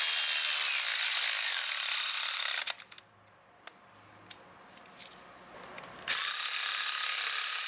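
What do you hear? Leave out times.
A ratchet wrench with an extension runs bolts down as the engine wiring harness is tightened onto the intake manifold.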